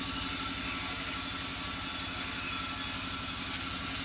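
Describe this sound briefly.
Vertical band saw mill running with a steady machine hum, its blade sawing soft albasia (sengon) wood as slabs are pushed through.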